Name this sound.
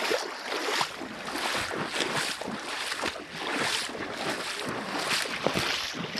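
wading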